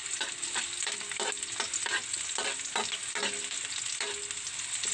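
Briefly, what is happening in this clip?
Sliced onions and garlic sizzling in hot oil in a wok, with a spatula scraping and tapping against the wok as they are stirred to brown.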